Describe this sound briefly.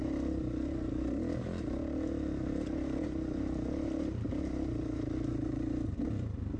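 Dirt bike engine running at a fairly steady pace along a rough trail.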